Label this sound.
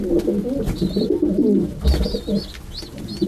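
pigeon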